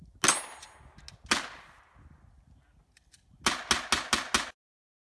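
Gunshots: two single shots about a second apart, then a rapid string of about six shots, after which the sound cuts off suddenly.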